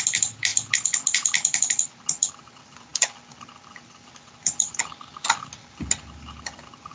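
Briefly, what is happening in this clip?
Bursts of rapid clicking and tapping on a computer keyboard, with scattered single clicks between them.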